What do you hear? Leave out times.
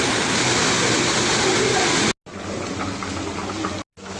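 A spoon clinking and scraping against a cooking pan as the aloo soya badi curry is stirred.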